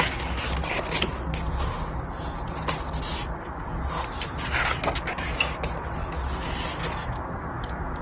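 Paper pages of a small paperback colouring book being turned by hand: soft rustling and light flicks of the sheets, with the clearest rustles near the start and about four and a half seconds in.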